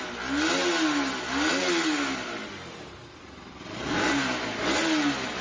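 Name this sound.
motorcycle engine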